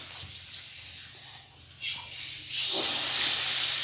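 Malpua batter ladled into hot oil in a kadhai, setting off a loud, steady frying sizzle about three seconds in; before that, only a faint hiss from the oil.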